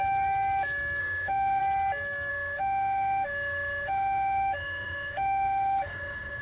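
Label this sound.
crossing alarm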